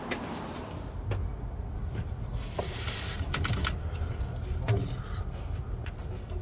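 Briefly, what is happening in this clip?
Scattered clicks and knocks of plastic engine-bay parts being handled as the air intake duct is lifted out.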